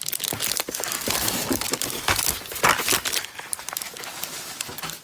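Packaging rustling and crinkling as items are handled, with scattered light clicks and taps. It quietens about three and a half seconds in.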